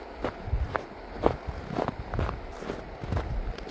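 Footsteps crunching on packed snow at a steady walking pace, about two steps a second, over a faint steady hiss.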